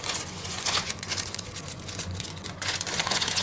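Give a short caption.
Thin plastic wrapping crinkling and crackling in irregular handling, as a slice of processed cheese is unwrapped from its film.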